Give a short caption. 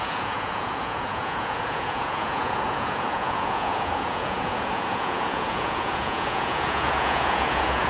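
Steady road traffic noise from cars passing on a multi-lane road, with three short car-horn toots.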